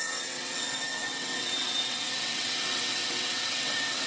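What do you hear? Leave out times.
Sliding-table panel saw running with a steady whine, cutting wooden strips in several passes that bring bursts of rasping cut noise.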